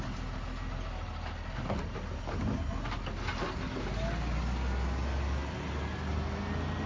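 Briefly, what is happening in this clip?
Hino side-loader garbage truck's diesel engine running and revving up and down as its side arm lifts and empties a wheelie bin, with several sharp clunks from the bin and arm.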